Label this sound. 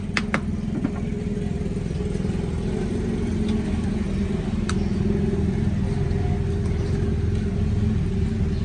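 knife chopping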